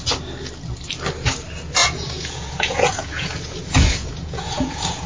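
Hands kneading soft, wet bread dough in an aluminium pot: faint sticky squelches and slaps, with one louder knock about three and a half seconds in.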